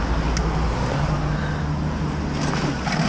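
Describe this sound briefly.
Steady road traffic noise with the low hum of a running vehicle engine.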